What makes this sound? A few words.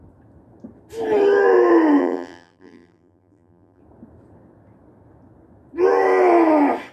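man groaning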